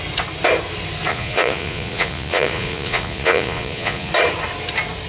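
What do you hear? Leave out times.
Hand-pumped hydraulic bottle jack in a shop press creaking with each stroke of its handle as it presses on an air-cooled motorcycle cylinder barrel.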